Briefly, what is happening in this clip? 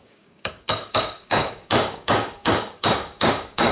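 Hammer blows on a bearing race installer, driving a new wheel bearing race into the hub of a cast disc brake rotor: one light tap.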